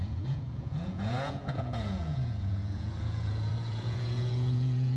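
Autocross race cars' engines revving on a dirt track. About a second in, the engine pitch climbs and falls as a car goes by, then a steady engine drone grows louder near the end.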